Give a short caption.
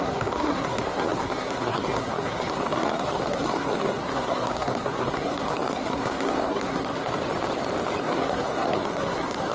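Steady rain falling on stones and the river's surface: an even hiss of many fine drops that does not change.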